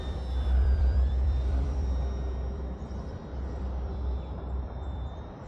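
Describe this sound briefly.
Electric motor and propeller of an FMS Cessna 182 RC plane whining in flight.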